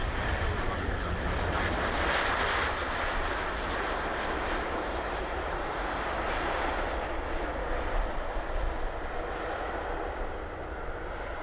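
Airbus A330-300's Rolls-Royce Trent 700 jet engines in reverse thrust on the landing rollout: a steady rushing noise over a low rumble, loudest about two to three seconds in, then slowly easing.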